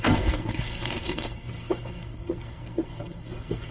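Cardboard case of card boxes being handled on a table: one loud thump just after the start, then about a second of scraping rustle, then a few faint light clicks.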